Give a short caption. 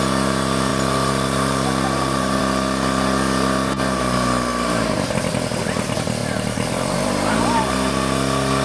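A portable fire pump's engine running at high revs.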